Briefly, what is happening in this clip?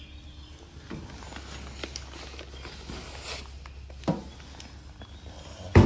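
Handling at a vending machine's pickup compartment as a boxed item is taken out.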